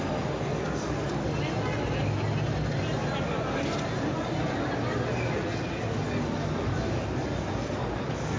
Santiago de Cuba, street corner, San Geronimo and Mariano Corona